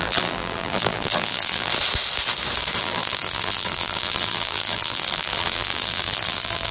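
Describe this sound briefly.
Stick (covered-electrode) arc welding on steel: a quick run of about eight sharp clicks.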